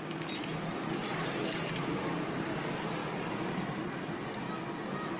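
Steady hum of road traffic with a few light clicks and knocks over it.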